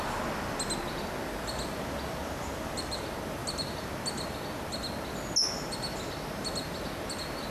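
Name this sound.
towhee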